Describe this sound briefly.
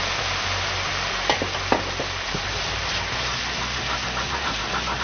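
White wine sizzling and hissing in a hot buttered frying pan of sheepshead fillets, capers and lemon slices: the deglazing that starts the piccata sauce reducing. The sizzle eases off slightly.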